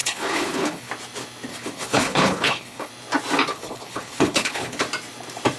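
Irregular knocks, clicks and rustling from a power cord being handled and plugged in, with the sharpest knock about four and a half seconds in.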